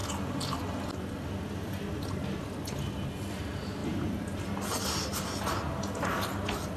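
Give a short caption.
Close-miked wet, sticky eating sounds: a bare hand squishing and mixing rice with fish curry, with many short wet clicks and smacks of chewing throughout.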